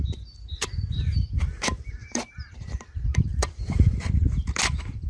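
Thin plastic drinks bottle crackling and clicking as a wooden stick is pushed through holes in its sides, with about half a dozen sharp clicks over a low handling rumble.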